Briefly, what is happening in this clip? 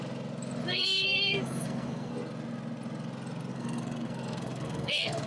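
Riding lawn mower engine running steadily.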